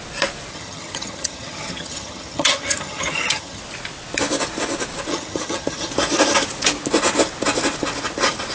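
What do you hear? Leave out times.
Pencil scratching on sketchbook paper in separate short strokes and sharp ticks.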